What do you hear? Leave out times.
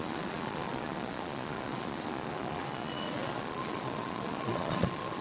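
Steady background bustle of a busy market food stall, with a few light knocks and clicks.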